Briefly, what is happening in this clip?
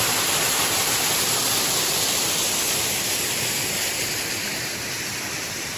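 Small mountain stream rushing over rocks.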